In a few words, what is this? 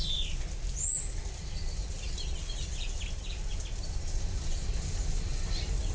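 bird, freight train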